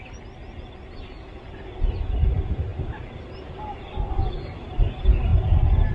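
Outdoor ambience with faint, scattered bird calls and chirps. From about one and a half seconds in, low rumbling gusts buffet the microphone and become the loudest sound.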